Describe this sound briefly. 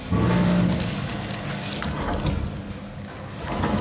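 Automatic pouch packing machine working through its fill-and-seal cycle.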